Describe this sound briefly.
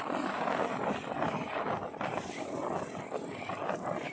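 Rushing, buffeting wind and road noise from riding in traffic, with the running engines of the motorcycles and scooters around. The noise surges and dips without a clear engine pitch.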